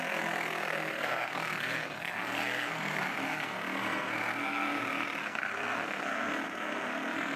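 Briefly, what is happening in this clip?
Subaru Brat's flat-four engine revving hard over and over, its pitch rising and falling as the pickup powers through deep mud.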